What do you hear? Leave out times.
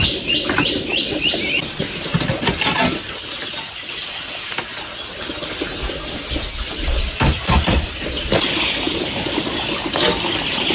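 Sharp knocks on a bamboo roof frame as slats are fixed across the rafters.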